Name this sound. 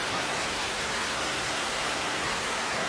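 TV static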